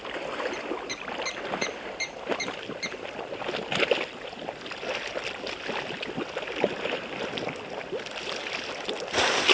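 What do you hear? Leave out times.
Hippopotamus wading and rolling over in shallow water.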